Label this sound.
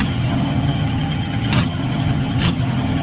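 forklift engine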